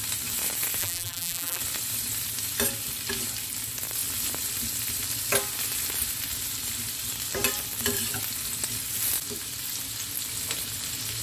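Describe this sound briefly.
Bell pepper pieces sizzling in hot oil in a stainless steel frying pan, stirred with a metal spoon that clinks against the pan.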